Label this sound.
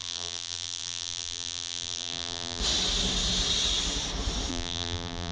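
steam locomotive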